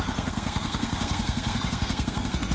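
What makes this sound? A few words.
car engine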